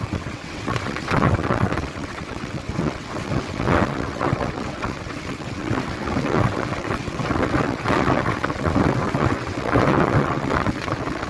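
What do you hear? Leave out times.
Gale-force wind buffeting the microphone: a loud, rumbling rush that swells and eases in uneven gusts.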